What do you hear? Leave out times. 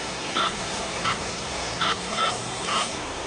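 Mobile phone keypad tones as a number is dialled.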